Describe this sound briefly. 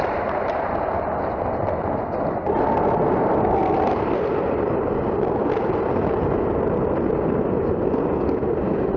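Ice hockey play in an arena.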